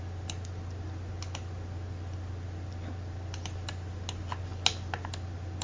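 Irregular clicks from a computer mouse and keyboard, about a dozen of them, bunched mostly in the second half, as supports are placed in slicer software. A steady low hum runs underneath.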